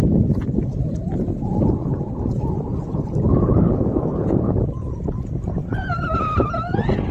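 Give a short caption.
Wind buffeting the microphone at a lakeshore, with small choppy waves lapping against the rocks.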